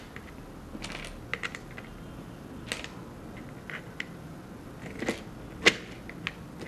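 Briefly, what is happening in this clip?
Small wooden rangoli tiles being picked up and set down in a wooden frame: scattered light clicks and taps at an uneven pace.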